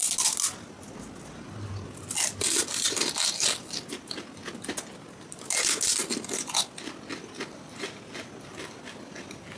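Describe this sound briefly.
Crisp, hollow panipuri (golgappa) shells crunching in the mouth as they are chewed, in repeated bursts of sharp crackling with short pauses between.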